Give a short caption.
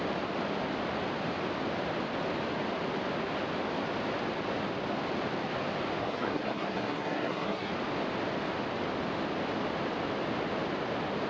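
Iguazu Falls: a large waterfall's water pouring down in a steady, loud, unbroken rush that does not change.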